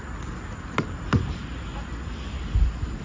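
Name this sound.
knocks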